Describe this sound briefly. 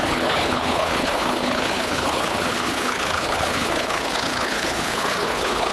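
A helicopter running at close range, its engine and rotor making a loud, steady noise with a constant low hum.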